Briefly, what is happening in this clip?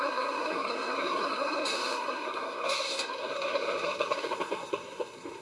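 Radio-controlled model Volvo A45G articulated dump truck running, a steady mechanical whine with rattling.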